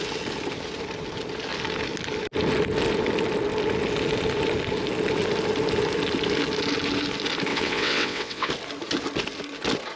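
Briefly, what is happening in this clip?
Gravel bike rolling over a rough dirt-and-gravel track: tyre crunch and bike rattle as a steady noise, with a steady hum underneath.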